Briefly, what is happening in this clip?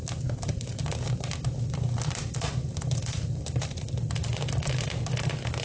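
Hinoki (Japanese cypress) wood burning, crackling with many irregular sharp pops over a steady low hum.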